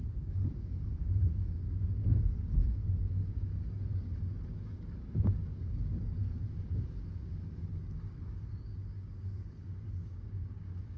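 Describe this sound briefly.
Car driving in heavy rain: a steady low road rumble under a fainter hiss of rain, with a few short low thumps scattered through.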